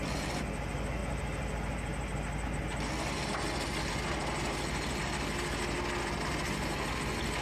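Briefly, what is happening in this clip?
Old Ford pickup's engine idling steadily.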